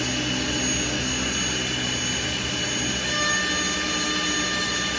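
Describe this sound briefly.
CNC pool cue lathe running with a steady motor hum and a few sharp clicks.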